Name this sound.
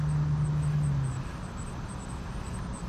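vehicle engine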